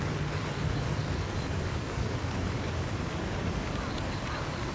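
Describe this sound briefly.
Steady background noise: an even hiss with a low hum underneath and no distinct events.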